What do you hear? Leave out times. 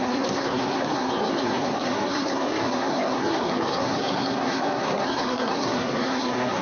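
Aquarium filter pump running: a steady trickle of water over a low, steady hum.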